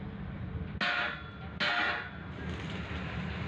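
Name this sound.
steel clang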